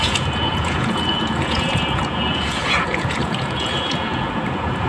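A hand kneading and squeezing raw goat meat with sliced onions, green chilies, ginger-garlic paste and soybean oil in a pan, making wet mixing sounds.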